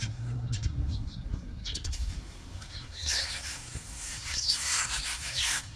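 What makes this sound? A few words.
rolling pin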